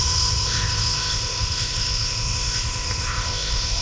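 Small jewellery engraving machine running steadily, with an even hum and whine under a high hiss, as it cuts a decorative pattern into silver bangles.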